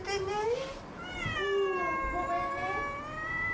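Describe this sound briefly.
Domestic cat meowing insistently, begging for food: a quick run of short meows.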